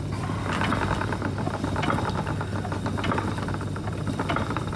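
Wooden spinning wheel running steadily, with a faint regular knock about once every second and a quarter and light ticking in between.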